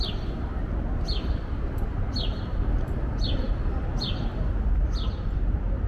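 A bird repeats a short, high call that slides downward, about once a second, seven times. Under it runs a steady low rumble.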